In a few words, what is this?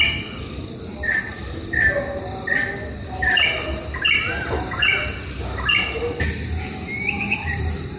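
bird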